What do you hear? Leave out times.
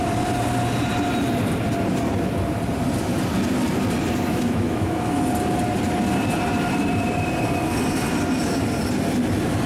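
ICE 3 high-speed electric train moving slowly through a station, with a steady electric whine over the running noise.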